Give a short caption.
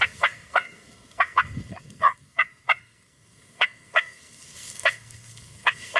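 Wild turkeys calling: about twenty short, sharp notes, some coming in quick runs of three or four.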